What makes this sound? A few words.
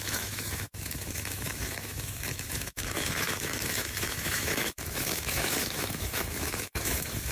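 fire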